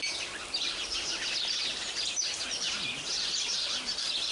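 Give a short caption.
Small birds chirping and singing continuously, many short overlapping calls.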